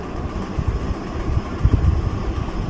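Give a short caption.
Dark green wax crayon dragged across notebook paper in a zigzag stroke, a faint scratching with light bumps of the hand on the table, over a steady low room hum.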